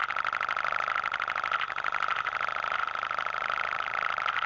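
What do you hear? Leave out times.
ATV engine idling steadily while stopped at the roadside, a constant hum.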